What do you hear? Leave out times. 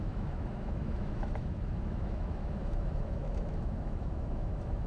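Steady road and engine noise heard inside the cabin of a moving vehicle, a low rumble with no change in pace.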